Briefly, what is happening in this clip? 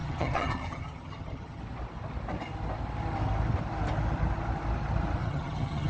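Morooka MST800 tracked carrier's diesel engine running, with about seven sharp, ringing blows at uneven intervals from the WRAG Thrift post driver's hammer striking a post.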